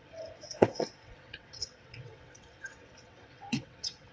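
Eating sounds close to the microphone: a few sharp mouth clicks and smacks, two about a second in and one near the end, with faint ticks between.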